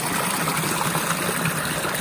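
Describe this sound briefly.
Steady rush of running water, even and unbroken, cutting in and out abruptly.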